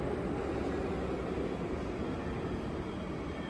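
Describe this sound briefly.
New York City subway train running through the station.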